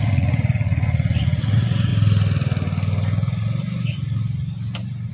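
A low, steady engine hum with a rapid pulse, easing off slightly over the last couple of seconds, with a faint click about four and a half seconds in.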